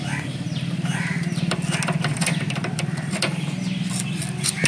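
A few light metallic clicks from the TVS XL Super's rear brake rod adjuster nut being turned by hand to set the drum brake, over a steady low hum.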